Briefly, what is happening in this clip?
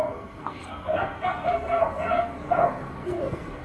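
Allen wrench clicking and tapping on metal as the screws holding a jammed automatic gate motor are worked loose.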